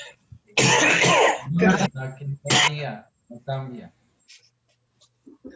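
A person coughing about half a second in, amid indistinct talk heard over a video-call audio link.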